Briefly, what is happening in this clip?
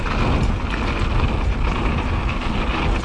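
Mountain bike riding fast down a dirt flow trail: tyres rolling over the ground and wind buffeting the helmet-camera microphone, with frequent clicks and knocks from the bike over bumps and the rear hub's freewheel buzzing while coasting.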